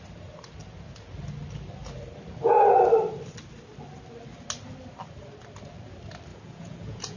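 Paper being folded and creased by hand: faint crinkling, with two sharp snaps of a crease near the middle and near the end. Louder than the folding is one short pitched animal call in the background about two and a half seconds in.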